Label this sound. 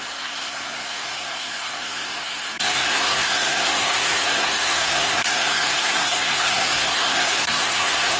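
coconut grater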